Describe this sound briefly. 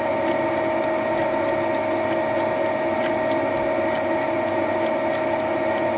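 Thiel Duplex 158 milling machine running with a Wohlhaupter UPA5 facing and boring head, taking a facing cut on the plastic lawn mower housing: a steady mechanical hum and whine made of several constant tones.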